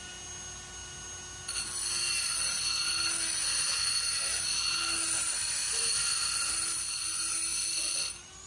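Dremel rotary tool running with a thin whine, then grinding out the inside wall of a steel tube: a loud, high-pitched grinding starts about one and a half seconds in and lasts about six seconds. The grinding stops abruptly, leaving the motor's quieter whine and a small click.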